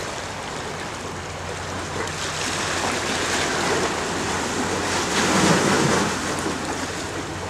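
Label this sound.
ocean waves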